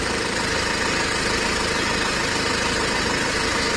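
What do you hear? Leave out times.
Steady low engine hum of road vehicles idling.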